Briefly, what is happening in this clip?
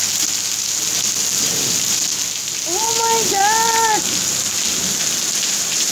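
Heavy rain mixed with hail pelting a wet tiled patio: a steady hiss.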